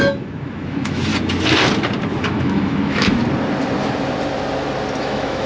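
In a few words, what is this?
handling noise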